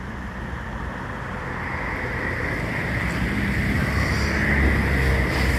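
Steady rushing background noise with a low rumble, swelling over the first few seconds, with a few faint clicks near the end.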